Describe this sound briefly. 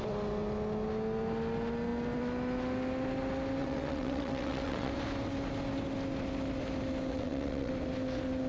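Sport motorcycle engine cruising at highway speed with rushing wind noise.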